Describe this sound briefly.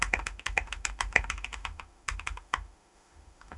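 Typing on a modded Epomaker EP84 mechanical keyboard with Akko CS Silver linear switches and Tai-Hao OEM-profile PBT keycaps; the case is dampened with EVA foam and tape, and the stabilizers have the Plumber's mod.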